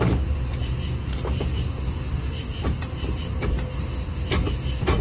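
Scattered knocks and clunks from a Kodiak jet pump's stator section, stuck on its O-ring, being worked by hand on the pump housing. There are about five of them, the sharpest near the end, over a low steady hum.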